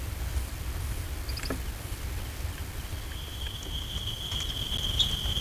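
A steady low rumble with a few faint clicks, then about three seconds in an insect starts a steady, high-pitched trill that holds without a break.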